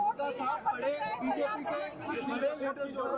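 Several voices talking over one another, reporters' questions overlapping.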